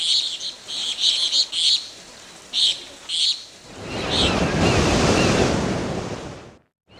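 Nature soundtrack of short bird chirps repeating in quick clusters, with a swelling wash of surf-like noise in the middle. The sound drops out briefly near the end, then the chirps and wash return.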